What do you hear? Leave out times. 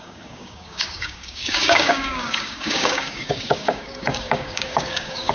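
Knife chopping on a wooden board: scattered taps.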